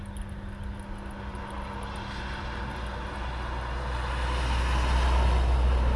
Kehra alajaam, Paasiku, Harju maakond, Estonia - Melting snow
Snow is melting and dripping from the roof. An electrical substation can be heard in the background. Trucks are passing by.